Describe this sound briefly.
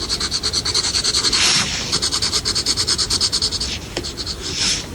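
Graphite pencil scratching faintly across sketchbook paper in quick, repeated shading strokes, with a few louder scrapes.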